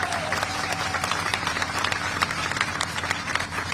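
Crowd applauding: a dense, steady patter of many hands clapping.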